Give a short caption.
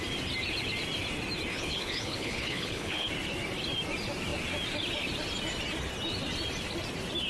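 Small birds chirping and twittering continuously, many short overlapping calls.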